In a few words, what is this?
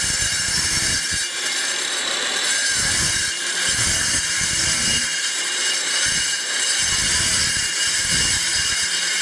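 circular saw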